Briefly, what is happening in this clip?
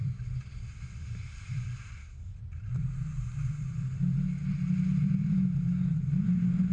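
Wind buffeting a pole-mounted GoPro microphone as a low rumble, over the steady hiss of telemark skis sliding on groomed snow.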